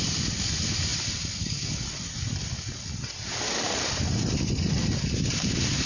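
Wind buffeting the microphone of a camera carried while skiing downhill, a gusty low rumble, with hissing from the skis on the snow that swells twice, about three and a half and five and a half seconds in.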